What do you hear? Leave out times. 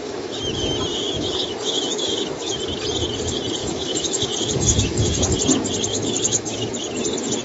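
American robin nestlings giving begging calls.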